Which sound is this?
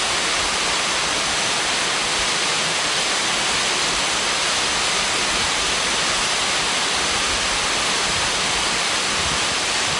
Waterfall loud
creek, river, water, waterfall